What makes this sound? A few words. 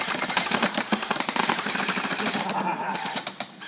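airsoft gun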